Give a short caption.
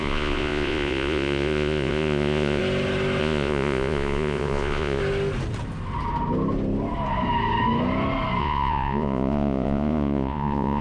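Stock S197 Ford Mustang GT's 4.6-litre three-valve V8 revving up and down through a drift run, heard from inside the cabin, with the tyres squealing.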